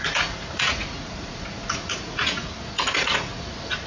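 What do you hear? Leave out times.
Keystrokes on a computer keyboard: scattered single taps and short quick runs of clicks, with pauses between.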